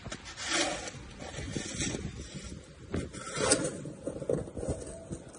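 Irregular soft scraping and rubbing sounds over a low rumble, coming and going in short patches.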